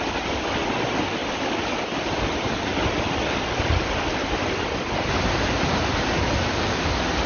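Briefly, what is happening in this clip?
Steady rushing of a swollen, muddy river in flood.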